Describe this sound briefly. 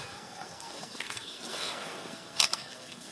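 Hushed outdoor crowd standing in silent prayer.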